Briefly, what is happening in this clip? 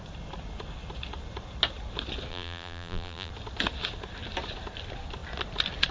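Irregular sharp clicks and rustles from a landing net being handled on a brushy riverbank.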